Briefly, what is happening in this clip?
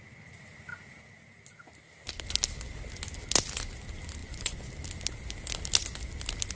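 Wood fire crackling and popping in a clay stove, with a thin steady high tone beneath.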